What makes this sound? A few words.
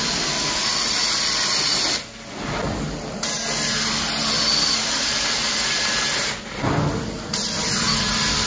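carpet extractor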